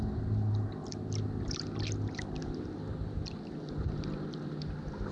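Light splashing and trickling of water around a striped bass held in the shallows to revive it, a cluster of small splashes at about one to two and a half seconds in, over a low steady motor hum that fades after about a second.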